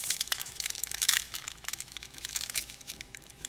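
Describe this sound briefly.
A Magic.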